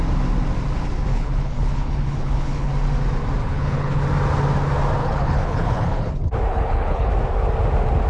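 Road noise inside a moving pickup cab at freeway speed: a steady low rumble of engine and tyres with wind noise. The sound shifts abruptly about six seconds in.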